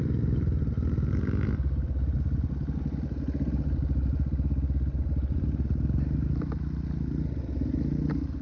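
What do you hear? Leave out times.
Dirt bike engine running under way, its note shifting with the throttle, with a few short knocks and scrapes from the bike.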